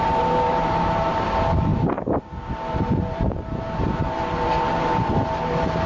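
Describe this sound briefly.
Wind buffeting the microphone in uneven gusts on an open ship deck, over a steady machine hum made of several even tones.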